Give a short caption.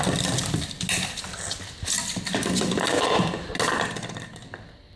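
French bulldog puppy playing with a plastic water bottle on a hardwood floor. Sharp knocks and taps of the bottle against the floor come first.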